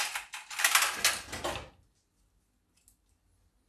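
Gas stove burner being lit with a hand-held spark lighter: a burst of gas hiss and clicking lasting about two seconds, then one sharp click near the end. The burner is being lit to preheat a salt-filled pan used as a stovetop oven.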